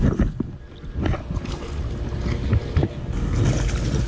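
A hooked peacock bass splashing at the surface beside a bass boat, with a few short knocks, over a steady low rumble of wind on the microphone.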